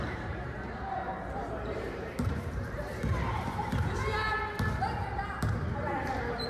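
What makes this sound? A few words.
basketball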